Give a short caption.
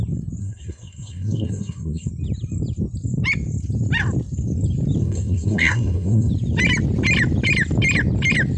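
Female francolin (teetar) calling: a few single call notes.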